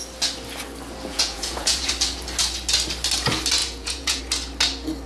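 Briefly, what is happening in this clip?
Irregular rapid clicking of a dog's claws on a hardwood floor as it trots after its food, mixed with light clinks from a metal food bowl being carried.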